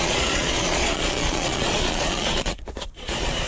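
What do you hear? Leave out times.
Ice auger driven by a Ridgid cordless drill boring through lake ice.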